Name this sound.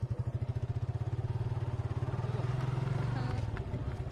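motorcycle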